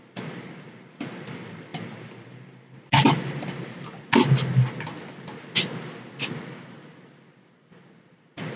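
Irregular computer mouse clicks, a dozen or so scattered short clicks, two of them louder about three and four seconds in.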